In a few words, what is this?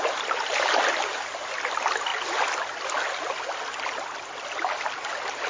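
water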